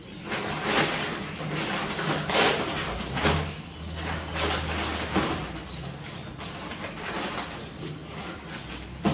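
Plastic snack wrappers and packaging crinkling and rustling in irregular bursts as packs are handled and lifted out of a gift basket.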